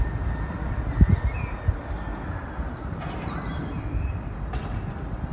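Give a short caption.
Outdoor wind noise on the microphone: an uneven low rumble with a few soft thumps, over which a few faint bird chirps sound.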